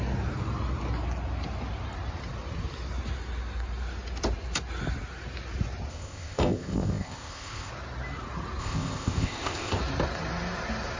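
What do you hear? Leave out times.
A 2010 Lexus IS250C's 2.5-litre V6 idling steadily and sounding healthy.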